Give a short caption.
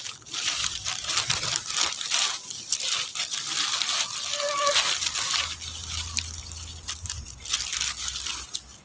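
Irregular rustling and crackling of leafy vines being handled at close range, with scattered small clicks and crinkles.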